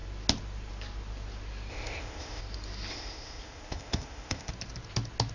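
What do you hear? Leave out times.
Keystrokes on a computer keyboard, irregular clicks in small clusters as a password is typed in, over a low steady hum.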